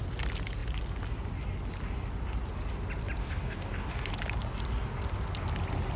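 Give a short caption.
Khaki Campbell duck dabbling its bill in a muddy puddle: a rapid, irregular run of small wet clicks and slurps, over a steady low rumble.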